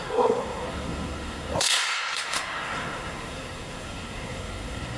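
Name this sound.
rifle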